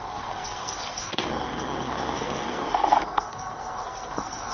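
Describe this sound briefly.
Crickets chirping in a steady, high, pulsing chorus.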